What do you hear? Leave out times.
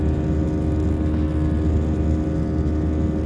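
Airliner's turbofan jet engines running at climb power, heard inside the cabin during the climb just after takeoff: a loud, steady low rumble with a steady hum over it.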